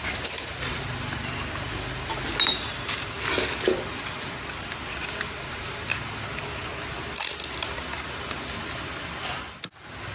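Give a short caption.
Steel truck kingpins being slid into cardboard boxes and the boxes handled and set down.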